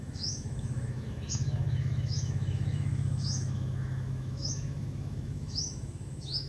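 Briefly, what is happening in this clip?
A small bird calling over and over.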